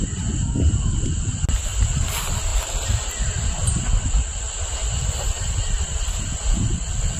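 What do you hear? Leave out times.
A steady chorus of crickets and other insects chirring, over a low rumble.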